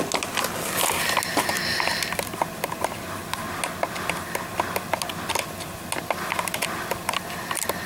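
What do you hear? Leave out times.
Camera handling noise: the microphone rubbing against a cotton T-shirt and skin, with many irregular sharp clicks and bumps.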